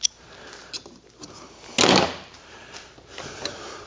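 Hand-handling noise of a plastic tape measure case and a screwdriver: a few small clicks and knocks, with one louder, brief clatter about halfway through.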